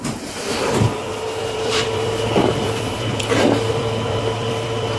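Tronxy XY2 Pro 3D printer humming steadily while it flashes new firmware, with a few faint clicks. The hum comes up about a second in and then holds.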